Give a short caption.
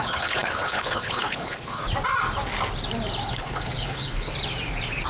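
Domestic poultry calling: many short clucks and honking calls, repeated throughout.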